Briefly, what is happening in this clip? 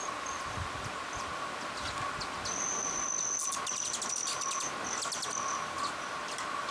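Hummingbirds buzzing and chittering: a thin, high whine comes and goes.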